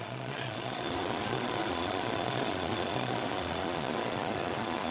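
Dubai Metro train running, heard from inside the passenger car: a steady rumble of wheels and motors with a low hum that swells and fades.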